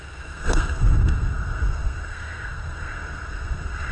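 A Lag Shot wedge striking a golf ball on a pitch shot: one sharp click about three-quarters of a second in, followed by low wind rumble on the microphone.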